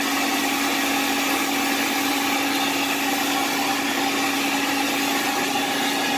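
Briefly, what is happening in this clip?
Carpet-cleaning machine's motor running steadily.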